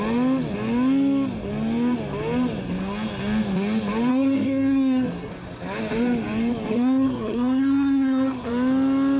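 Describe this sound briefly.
Snowmobile engine under constant throttle work while riding through deep powder, its pitch rising and falling over and over.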